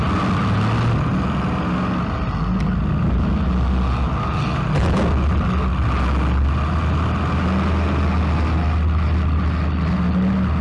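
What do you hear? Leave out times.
Demolition derby car engine running loud through open, straight-up exhaust stacks, revving up and down.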